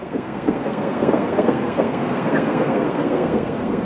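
A steady rushing noise with no distinct events.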